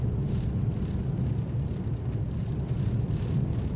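Airbus A330-200 cabin noise heard inside the cabin over the wing as the airliner rolls on the ground: a steady, loud low rumble of the engines and the ride over the pavement, with no rising spool-up.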